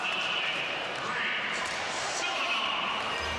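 Ice hockey arena sound during live play: a steady crowd murmur, with skates scraping and sticks and puck clicking on the ice.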